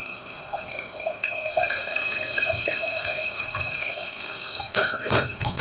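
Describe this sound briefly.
Steady high-pitched drone of night insects.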